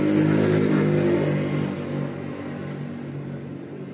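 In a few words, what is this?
vehicle engine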